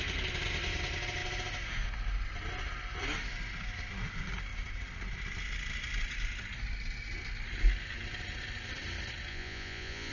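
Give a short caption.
Snowmobile running under load while towing a truck on a tow strap, with steady engine noise and mechanical clatter and creaking from the sled's track and body.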